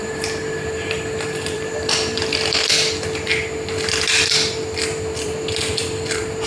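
Cat chewing crunchy food, with short clusters of sharp crunching clicks about two and a half seconds in and again about a second and a half later. A steady faint hum runs underneath.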